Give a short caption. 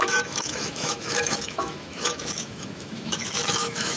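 Water splashing and dripping in an aluminium pot as small fish are lifted out and handled by hand, in irregular bursts with light clinks against the metal pot.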